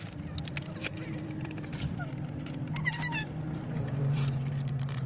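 Steady low hum of a car's engine and road noise heard inside the cabin, with sharp clicks and crinkles of plastic toy packaging being handled and a few brief words from a child.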